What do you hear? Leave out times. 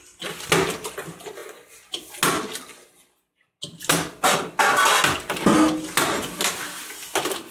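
Plastic water bottles being flipped and landing on a glass tabletop: a long run of sharp thuds and knocks, with a few short silent gaps.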